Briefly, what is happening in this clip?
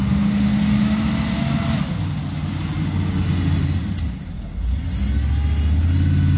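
Military Humvee's V8 diesel engine running as the truck drives off-road over grass.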